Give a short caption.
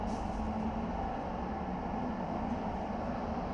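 Downdraft extraction fans of a grated-floor paint prep bay running with a steady rumble and low hum.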